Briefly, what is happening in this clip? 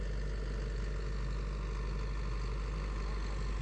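Gehl skid-steer loader's engine idling steadily, a constant low hum.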